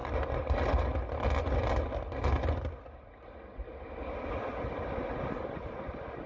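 Concrete building collapsing in a demolition: a heavy, low rumble with repeated cracks and crashes for about three seconds. It then falls away to a quieter, steady rumble.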